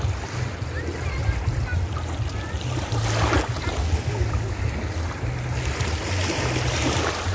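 Small waves washing up on a sandy beach, with two swashes about three and six seconds in, over a steady low rumble of wind on the microphone.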